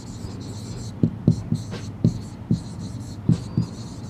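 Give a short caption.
Handwriting on a board: a string of short taps and strokes from the writing tip as a few words are written, over a low steady hiss.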